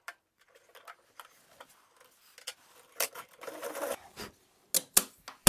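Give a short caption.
Small metal clicks and rattles as a router collet is fitted beneath a router table's insert plate and a metal reducing ring is laid into the plate.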